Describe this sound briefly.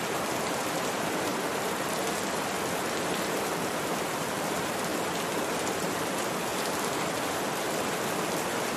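Steady rain falling on tree leaves, an even unbroken hiss.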